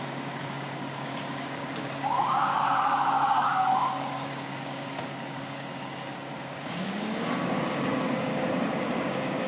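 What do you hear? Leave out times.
Fire truck's diesel engine idling.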